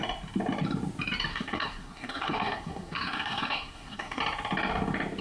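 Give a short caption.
Looped electric guitar phrase, ring-modulated and reversed, broken up into very short grains by granular pedals (Red Panda Particle and Fabrikat).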